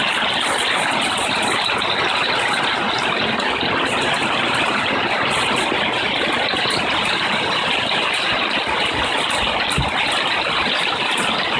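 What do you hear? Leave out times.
Fast-flowing woodland stream rushing over rocks and small cascades, a steady gushing noise.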